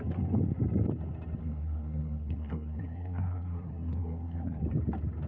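A boat's engine hums steadily, with wind buffeting the microphone and a few light knocks.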